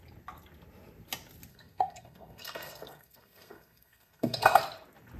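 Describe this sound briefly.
Broth poured from a tin can into a pot of tomato soup, splashing, with a few short knocks of the can and a wooden spoon against the pot.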